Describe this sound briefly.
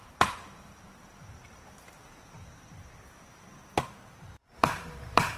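Split bamboo slats being driven into the ground with a wooden mallet.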